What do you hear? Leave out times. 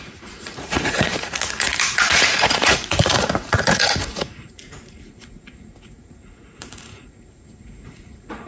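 Blister pack of a thermal paste syringe being torn open by hand.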